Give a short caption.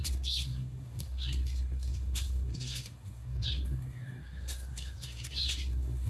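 A chicken pecking at grain scattered on bare soil.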